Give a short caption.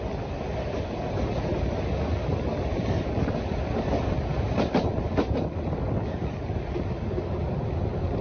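Vintage narrow-gauge Sóller railway train running along the track.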